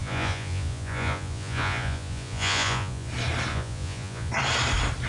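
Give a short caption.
A man breathing hard through a set of reverse crunches.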